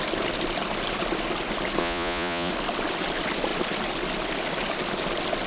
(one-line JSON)
{"title": "Utena, Lithuania, winter stream", "date": "2017-01-17 15:10:00", "description": "there's frozen litttle river, but I've found a place with open streamlet", "latitude": "55.50", "longitude": "25.57", "altitude": "106", "timezone": "GMT+1"}